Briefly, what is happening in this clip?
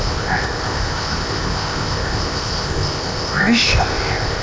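Honeybees buzzing around an open hive, now and then one flying close past the microphone with a brief rising and falling drone. Underneath runs a steady, evenly pulsed chirping of crickets.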